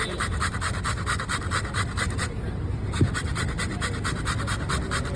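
Beetroot being rubbed fast across a hand-held metal grater, a rapid scratching of about seven strokes a second that pauses briefly about two and a half seconds in and stops near the end. A single thump comes shortly after the pause, over a low street hum.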